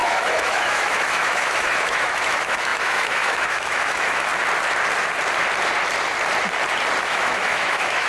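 Studio audience applauding steadily, with a voice calling out briefly at the very start.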